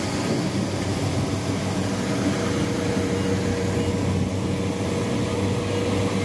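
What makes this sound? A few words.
combine harvester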